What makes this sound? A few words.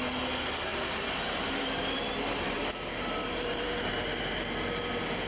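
diesel locomotive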